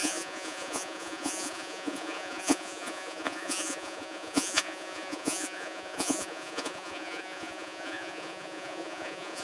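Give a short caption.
Small plastic clicks and taps of camcorder housing parts, circuit boards and a screwdriver being handled and set down during disassembly, over a steady machine hum in the room.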